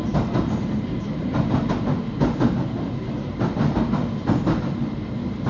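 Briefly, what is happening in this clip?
Southend Pier's electric pier train running along the pier, heard from inside the carriage: a steady rumble of wheels on the track with frequent irregular clicks and knocks, and a faint steady whine.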